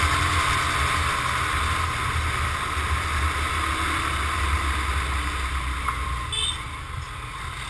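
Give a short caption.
Wind rushing over the microphone of a moving motorcycle, with the bike's engine running underneath.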